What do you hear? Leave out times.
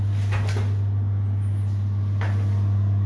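A steady low hum runs throughout.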